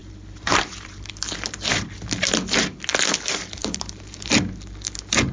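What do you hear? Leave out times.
A large mass of thick, bubbly slime being kneaded, squeezed and pulled apart by hand, giving many short, sharp sticky pops and clicks at irregular intervals.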